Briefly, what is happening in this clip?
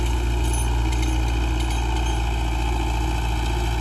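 Belarus MTZ-82 tractor's four-cylinder diesel engine running steadily under load, driving a rear-mounted rotary tiller through the soil, with a light metallic clatter over the engine note.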